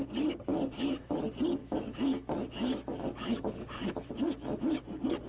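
Block plane shaving the edge of a quartersawn Douglas-fir deck plank by hand in quick rasping strokes, about two a second. The plane is cutting a bevel on the plank's edge to open a seam for caulking.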